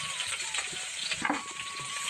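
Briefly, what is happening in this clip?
Chopped onion sizzling in hot oil with a cumin, chilli and garlic tempering in a steel kadai, while a steel ladle stirs and scrapes against the pan in frequent short strokes.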